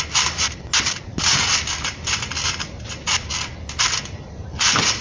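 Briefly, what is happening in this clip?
Trampoline's coil springs and jumping mat creaking with each bounce.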